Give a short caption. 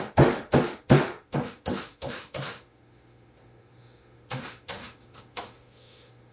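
Hammer making light, quick taps on the edge of a sheet of metal, bending it down over a table edge to fold a seam.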